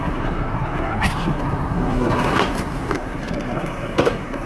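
Steady low rumble and hum inside a Bombardier-built SEPTA Regional Rail passenger coach, with a few scattered sharp knocks and clunks, the loudest about two and a half seconds in.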